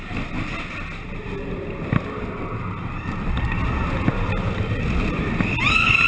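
Roller coaster train rumbling along its track through a dark tunnel, with a sharp clack about one and a half seconds in. A high-pitched squeal starts near the end and is the loudest part.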